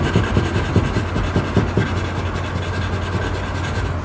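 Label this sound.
pencil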